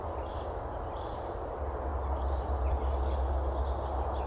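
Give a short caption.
Forest ambience: small birds chirping now and then.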